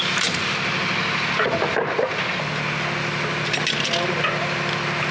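Knocks of wooden lumber being handled and set on the roof framing, a cluster of them loudest about one and a half seconds in and a few lighter ones later, over a machine engine running steadily, with faint voices.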